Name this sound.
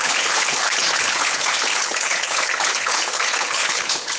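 applause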